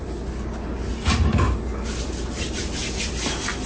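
Light rubbing and handling noises, with one short knock about one and a half seconds in.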